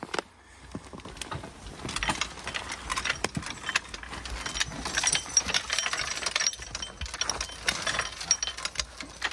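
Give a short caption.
Horse-drawn logging cart and harness on the move: chains and metal hardware rattling and clinking, with many irregular knocks, as over a rocky trail.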